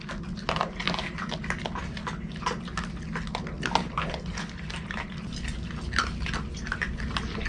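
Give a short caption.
Several raccoons crunching dry cat kibble from metal bowls: a dense, irregular crackle of chewing and clicks, over a steady low hum.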